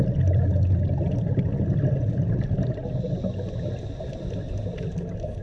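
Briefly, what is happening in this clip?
Scuba diver breathing through a regulator underwater.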